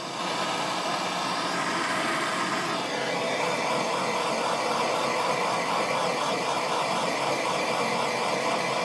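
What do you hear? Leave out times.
Hand-held propane torch burning with a steady rushing hiss as its flame is played over a freshly thrown clay bowl to stiffen it.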